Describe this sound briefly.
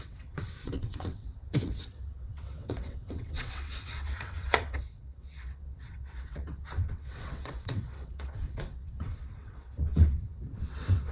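Scissors snipping through sticker paper, trimming the excess white border off a planner sticker, with paper rubbing and handling between the cuts. A faint low hum runs underneath.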